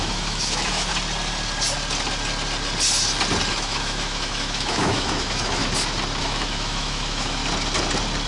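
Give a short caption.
GMC Heil Rapid Rail automated side-loader garbage truck running steadily while its hydraulic arm lifts a rubbish cart and tips it into the hopper. Several sharp knocks and clatters from the cart and the falling trash.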